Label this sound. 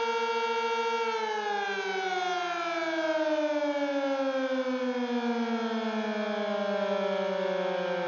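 tornado siren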